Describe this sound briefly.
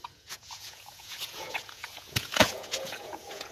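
Indian mastiff puppy eating from a metal bowl.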